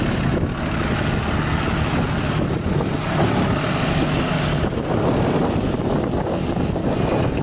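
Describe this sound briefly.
John Deere tractor's diesel engine running steadily under load, with the Shaktimaan rotavator's blades churning through wet paddy mud.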